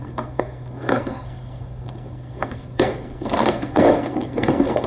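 Scattered clicks and knocks of a hard plastic toy kitchen case being unlatched and opened, with two louder knocks about two and a half and three and a half seconds in.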